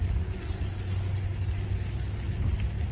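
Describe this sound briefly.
Wind rumbling on the microphone and tyre noise from a moving e-bike or scooter on pavement.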